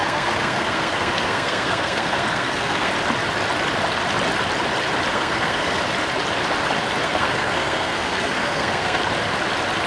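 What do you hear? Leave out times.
Shallow river water rushing and splashing over rocks.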